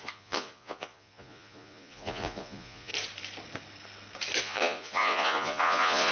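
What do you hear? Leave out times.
An empty plastic drink bottle being chewed and handled by a small dog: scattered cracks and clicks of the thin plastic.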